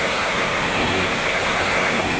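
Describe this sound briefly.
Steady rush of water churned up in a boat's wake.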